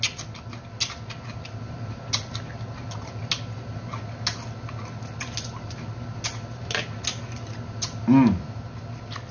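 Eating sounds: irregular sharp clicks and cracks as snow crab legs are broken open and picked and food is chewed, with a short 'mm' moan with a falling pitch about eight and a half seconds in.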